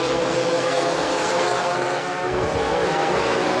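Engines of small open-wheel formula race cars running at speed on the circuit: a steady, even engine drone from several cars.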